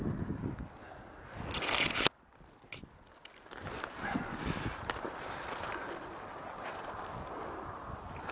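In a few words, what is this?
tree climbing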